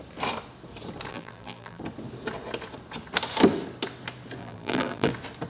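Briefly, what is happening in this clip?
Small flat-blade screwdriver prying at a plastic door trim piece on a Volvo XC90's inside door handle area, giving scattered clicks and knocks as its retaining tabs are worked loose.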